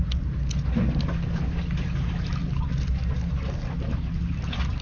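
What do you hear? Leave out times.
Kittens eating wet kitten food from a styrofoam bowl right by the microphone: many small, irregular clicks of chewing and lapping. A steady low hum runs underneath.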